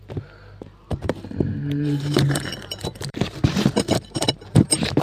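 A phone being handled and fitted onto a stand right at its own microphone: a run of sharp clicks, knocks and rubbing clatter that gets busier from about a second in.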